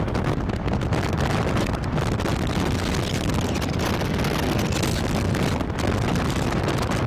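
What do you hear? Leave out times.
Steady wind rushing over the microphone of a camera riding on a moving motor scooter, mixed with the scooter's engine and road noise.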